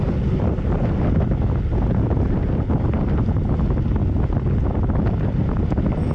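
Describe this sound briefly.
Wind buffeting the microphone of a rider's camera while cycling: a loud, steady rush of noise, heaviest in the low end.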